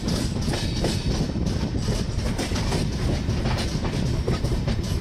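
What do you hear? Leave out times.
Passenger train running at speed, its wheels clattering over the rails in quick clicks.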